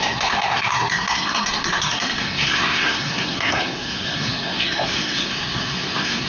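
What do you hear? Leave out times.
Kitchen tap running into a stainless-steel sink while a ceramic mug is rinsed, with a few clinks and one sharp knock of the mug against the sink.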